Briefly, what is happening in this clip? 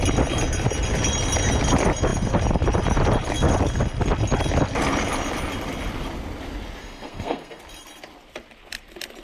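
Wind rushing over the microphone, with the crunch and rattle of a gravel bike on a bumpy dirt singletrack.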